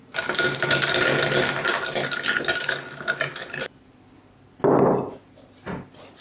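A metal spoon stirring a matcha latte in a tall glass, clinking rapidly against the glass for a few seconds before stopping suddenly. Then a single loud knock, followed by a couple of faint taps.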